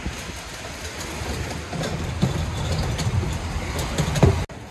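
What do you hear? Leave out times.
Traffic passing on a wet street, a steady low rumble with tyre hiss, under scattered knocks and rustling from tarps and stall gear being moved.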